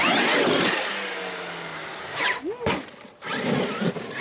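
Traxxas X-Maxx electric RC monster truck driving on dirt, its motor whine rising as it accelerates. There is a single sharp crack a little under three seconds in.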